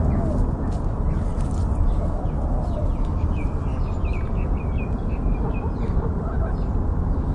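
Flamingos calling: a run of short, quick, chattering calls from about three to six seconds in, over a steady low background rumble.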